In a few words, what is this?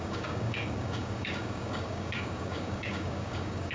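ticking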